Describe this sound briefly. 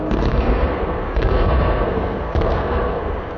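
Two basketballs dribbled on a hardwood gym floor, each bounce echoing in the hall.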